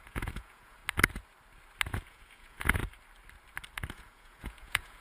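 A dog-drawn wheeled rig jolting over a rough dirt track: irregular sharp knocks and rattles, about one or two a second.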